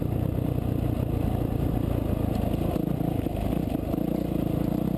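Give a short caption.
Dirt bike engine running under way, its pitch rising and falling as the throttle opens and closes.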